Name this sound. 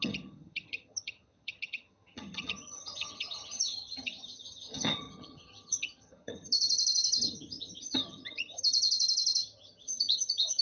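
goldfinch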